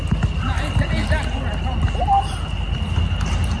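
Water sloshing and slapping in a swimming pool as people wade and move their arms through it, with a few short splashes over a steady low hum.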